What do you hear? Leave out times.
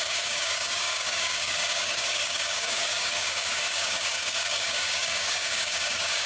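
A 220 V electric chainsaw cutting into a masonry block, running as a loud, steady, high grinding whine.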